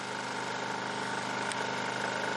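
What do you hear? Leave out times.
Generac IQ3500 inverter generator running steadily in eco mode under about a 900-watt load.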